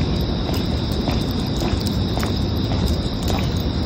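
A faint, steady high-pitched trilling of insects, with a few scattered faint clicks over a low background rumble.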